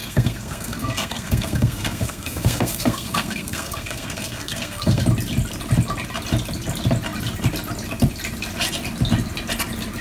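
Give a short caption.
Siberian kittens suckling at their mother: faint, irregular wet smacks and little clicks, scattered through the whole stretch.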